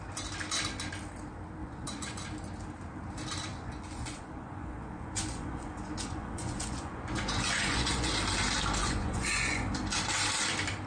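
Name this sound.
clothes hangers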